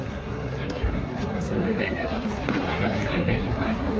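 Indistinct voices and background chatter of people in a large venue, with a few faint knocks.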